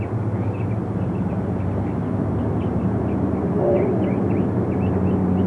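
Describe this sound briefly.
Small birds chirping over and over, with a steady low engine drone underneath.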